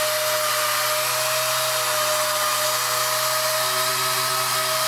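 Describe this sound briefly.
Hand-held pneumatic polisher running steadily, a constant whine over a hiss, as its pad is worked slowly back and forth polishing stained deposits off a wetted chamber door cover plate.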